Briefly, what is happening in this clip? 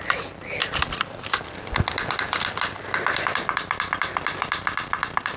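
A game controller's back button pressed over and over.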